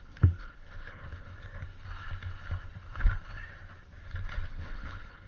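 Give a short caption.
Osgo Spencer skis (110 mm waist) sliding and turning through soft, tracked forest snow, a continuous hiss over a low rumble. A few sharp knocks break in.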